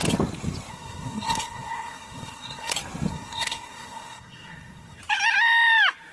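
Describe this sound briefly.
Spotted hyenas calling.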